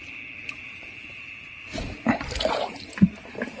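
Crickets chirring steadily in a high band. From about two seconds in, irregular rustling and light clicks of someone moving through wet vegetation.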